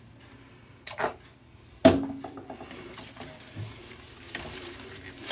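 A wet ferret making a few short, upset sounds while held and lathered in a bath it dislikes, with two sharp sounds about one and two seconds in and fainter ones after.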